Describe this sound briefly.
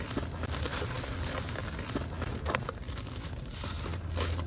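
Dry, gritty soil lumps crushed and crumbled by hand, with a dense crackle of breaking crumbs and grit pouring into a plastic tub.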